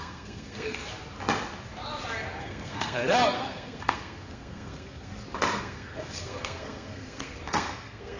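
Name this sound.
pickleball paddle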